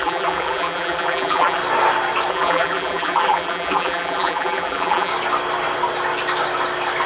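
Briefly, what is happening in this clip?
Damp paper towel rubbing around the rims of glass canning jars, with scattered small clicks and taps against the glass, over a steady background hum.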